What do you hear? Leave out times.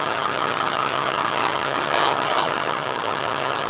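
Diesel engine of a Jelcz fire tanker truck running steadily as the truck moves off slowly.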